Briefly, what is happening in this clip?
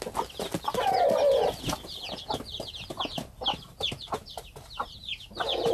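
Chicks peeping rapidly and continuously, high-pitched.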